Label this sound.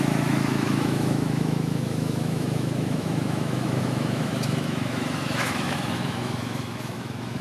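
vehicle engine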